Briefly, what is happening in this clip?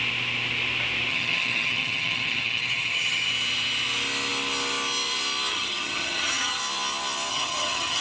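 Cabinet table saw running and ripping a wooden plank pushed along the fence, the blade cutting to a marked stop line in a stopped cut.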